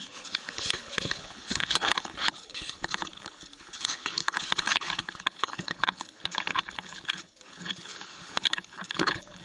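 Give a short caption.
Footsteps and shoe scuffs on rough rock and grit as people walk an uneven cave passage, a steady run of irregular crunches and scrapes.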